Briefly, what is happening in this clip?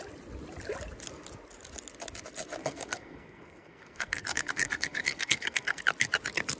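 Serrated folding knife sawing into a freshly caught fish at the gills.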